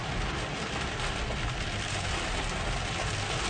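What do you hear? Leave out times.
Heavy rain beating on a car's roof and windshield, heard from inside the car.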